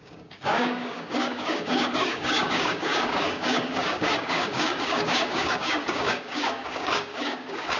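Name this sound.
handsaw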